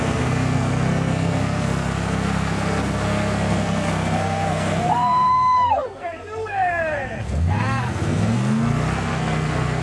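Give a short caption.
Off-road Jeep's engine revved hard again and again as it churns through deep mud, the revs climbing and falling several times.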